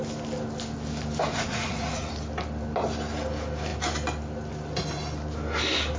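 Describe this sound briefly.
A chef's knife slicing through cold chashu pork belly, its blade knocking against the wooden cutting board several times.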